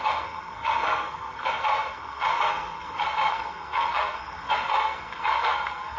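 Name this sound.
model locomotive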